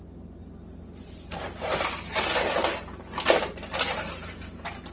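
Plastic zip-top bag of shredded cheese crinkling as it is handled, in several crackly bursts starting about a second in.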